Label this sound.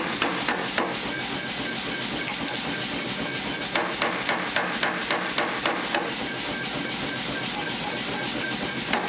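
power hammer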